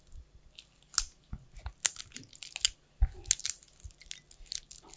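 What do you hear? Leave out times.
Rubber spatula creaming softened butter in a glass bowl: irregular sharp taps and clicks of the spatula against the glass, with soft squishy scraping through the butter.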